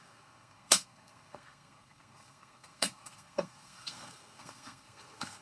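A few sharp, isolated clicks a second or two apart: the loudest about a second in, two more around three seconds in and one near the end, with fainter ticks between them against a quiet room.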